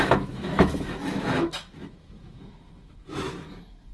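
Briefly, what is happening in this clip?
An old sheet-metal paraffin lamp handled and turned on a bench: a run of scrapes and knocks.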